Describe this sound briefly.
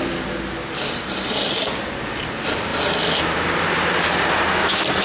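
Sandpaper being handled and torn against the edge of a steel ruler.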